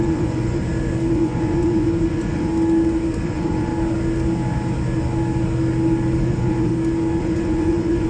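Inside the cabin of a Boeing 787-8 taxiing on the ground with its engines at idle: a steady low rumble with a constant, even hum.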